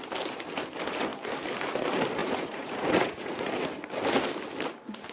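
Thin plastic bag crinkling and rustling as it is handled, a continuous crackle that swells twice.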